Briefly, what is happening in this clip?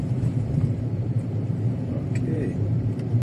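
Steady road and engine rumble of a car driving along, heard from inside the cabin.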